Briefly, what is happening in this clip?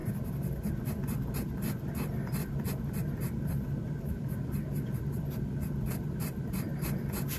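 Fountain pen nib scratching faintly on paper in a quick run of short hatching strokes.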